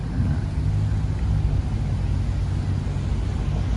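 Steady hiss of rain falling on a river, with a low steady hum of road traffic underneath from about half a second in.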